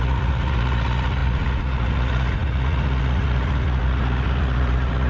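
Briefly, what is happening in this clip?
Diesel tractor engines working under ploughing load. First a Bukh 452 diesel runs with an uneven, fluctuating level.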